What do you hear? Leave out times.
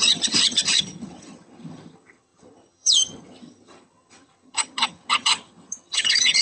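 Asian glossy starling (cucak keling) singing: clusters of harsh chattering notes mixed with short high whistles and one sharp falling whistle.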